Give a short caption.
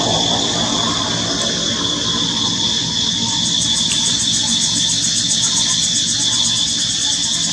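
Steady high-pitched chorus of insects, a continuous shrill hum with a faster pulsing layer joining in now and then.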